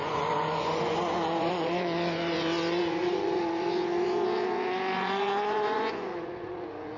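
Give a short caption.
Several track cars passing one after another at speed, their engines revving hard.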